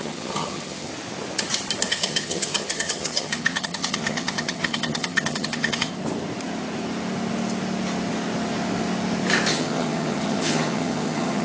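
A power tool hammering rapidly, about eight strokes a second, for several seconds. A steady low machine hum starts about three and a half seconds in and keeps going.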